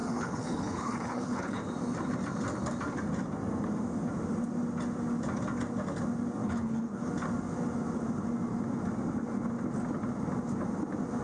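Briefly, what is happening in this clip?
Diesel engine of a John Deere tracked log loader running steadily under load as its grapple works brush and logs.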